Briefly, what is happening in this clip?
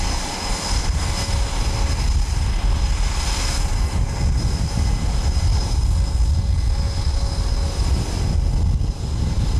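Twin-engine F/A-18F Super Hornet jet idling: a steady high turbine whine over a constant low rumble.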